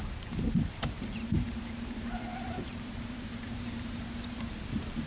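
Heavy thumps on a bass boat's deck as anglers move around and handle a landing net, three of them in the first second and a half, the first the loudest. A steady low hum runs beneath them for about four seconds, with a few lighter knocks near the end.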